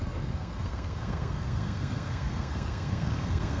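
Steady low rumble of a motorcycle riding along a road, with engine and road noise heard from the rider's position.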